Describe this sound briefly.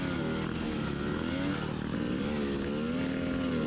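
Single-cylinder two-stroke engine of a Husqvarna TX300i dirt bike under way on a trail, its pitch rising and falling as the throttle is worked.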